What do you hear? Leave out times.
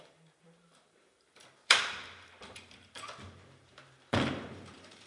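Key scraping and rattling in a door's cylinder lock.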